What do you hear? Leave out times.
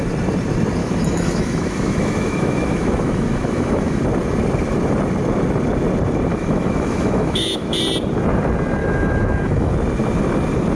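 Riding along on a motorcycle: a steady rush of wind, engine and road noise.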